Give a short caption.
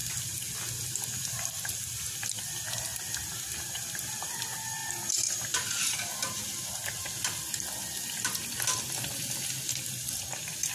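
Breaded tuna pie deep-frying in hot oil in a stainless steel pot: steady sizzling with frequent sharp pops and crackles, starting as the pie goes into the oil.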